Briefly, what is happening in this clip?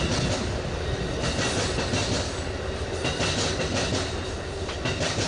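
Amtrak Superliner bi-level passenger cars rolling past at speed, with a steady rumble and repeated groups of wheel clicks over rail joints.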